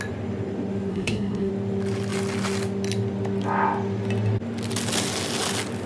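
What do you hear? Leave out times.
Soft taps and crinkling as coffee-soaked ladyfinger biscuits are handled and laid in a glass baking dish.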